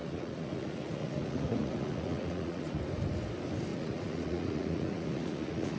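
Wind buffeting the microphone: a steady, unsettled low rumble.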